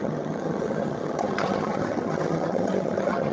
Carrer de Joaquín Costa, Barcelona, Espagne - Barcelone - MACBA -skaters
Barcelone - MACBA (Musée d'Art Contemporain de Barcelone)
L'esplanade du musée est un paradis (ou un enfer son leur niveau) des skaters espagnols.
Ambiance fin de journée.
ZOOM F3 + AKG 451B
Catalunya, España, July 2022